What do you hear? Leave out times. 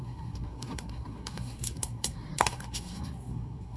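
A Uniball Zento pen writing on vellum notepad paper: light scratching and small tapping clicks of the tip.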